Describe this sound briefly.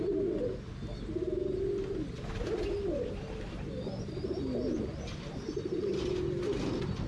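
Several pigeons cooing continuously, their low coos overlapping one another.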